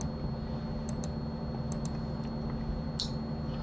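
Light clicks of a computer mouse and keyboard while working in 3D modelling software: three quick pairs of clicks in the first two seconds, then a single louder click about three seconds in, over a faint steady hum.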